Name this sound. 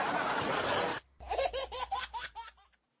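laughter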